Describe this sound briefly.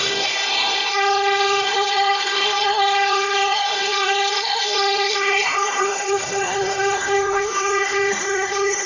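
Double-head CNC stone router with both spindles cutting 20 mm stone, making a steady whine with several overtones over a hiss.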